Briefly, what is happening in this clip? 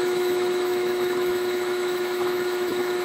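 Steady hum of an air blower running, pushing air through the pool's plumbing lines to winterize them.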